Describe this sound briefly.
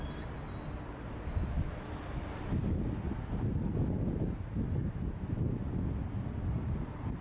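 Outdoor ambience: a steady low rumble.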